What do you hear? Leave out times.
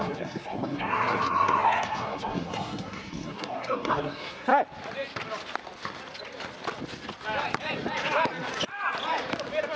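Players' voices shouting and calling out during a pickup basketball game, over the bounces of a basketball on a concrete court and running footsteps.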